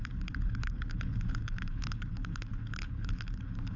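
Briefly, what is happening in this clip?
Steady wind rumble and road noise on a GoPro mounted on a Honda GL1800 Gold Wing riding at speed on a wet road in the rain. Many small ticks run throughout, from raindrops hitting the camera housing.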